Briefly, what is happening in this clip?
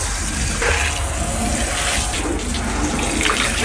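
Hose-fed bristle wash brush scrubbing foam-covered bare sheet metal of a stripped car body, a steady rubbing with water spraying from the brush head.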